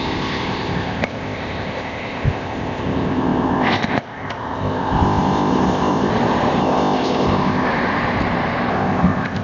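Street traffic: a steady roadway hum of cars running and passing, with a low engine hum in the first half. The sound drops out briefly about halfway through, then the traffic noise comes back louder.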